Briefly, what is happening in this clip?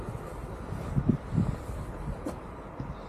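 Steady low outdoor background rumble.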